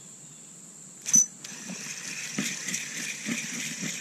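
Spinning reel being cranked to bring in a hooked perch, a rough rhythmic whirr with light knocks, after a sharp click about a second in. A steady high insect buzz sits underneath.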